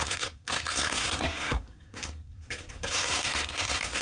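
Clear plastic shrink wrap crinkling and crackling as it is worked off a cardboard knife box, with a sharp crack about one and a half seconds in and a brief lull around two seconds in.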